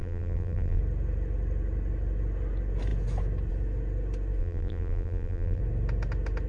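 2006 Scion xB's 1.5-litre four-cylinder engine idling steadily, heard from inside the cabin. A quick run of light clicks comes near the end.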